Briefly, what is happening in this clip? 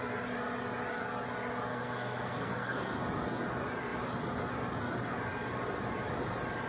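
Gas backpack leaf blower running at a steady speed, blowing leaves off roof shingles toward the gutter.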